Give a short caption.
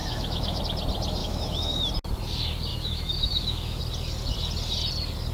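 Outdoor ambience of many songbirds singing, with quick chirps and trills overlapping, over a steady low rumble.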